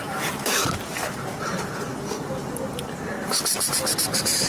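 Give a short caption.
Kitten gives a short mew.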